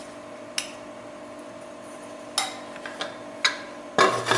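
Metal clinks and clatter of a pressure cooker's lid being handled and fitted onto the pot: a few separate clicks, then a louder burst of clatter near the end, over a faint steady hum.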